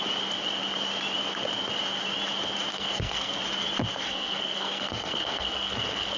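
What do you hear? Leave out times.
Steady rain falling, with irregular sharp drops ticking close by, over a continuous high-pitched tone.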